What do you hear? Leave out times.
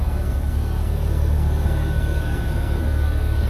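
Steady low mechanical hum with a faint, steady high-pitched tone above it.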